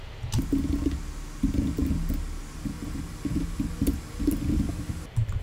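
Typing on a computer keyboard: soft, irregular key clicks.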